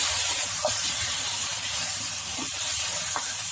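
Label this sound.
frying food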